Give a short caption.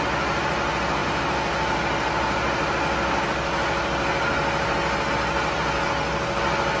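Acctek AKM1325C ATC CNC router's spindle and saw head running: a steady whine over a broad hiss.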